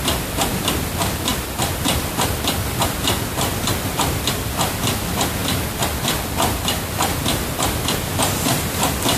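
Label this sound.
clock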